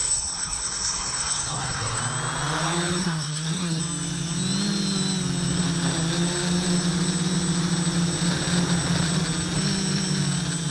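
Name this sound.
quadcopter drone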